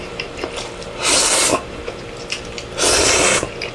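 Two loud slurps as instant ramen noodles are sucked up from a plate, one about a second in and one about three seconds in, with faint chewing clicks between.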